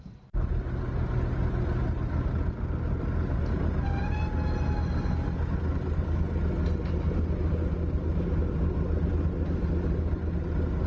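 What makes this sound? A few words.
boat engine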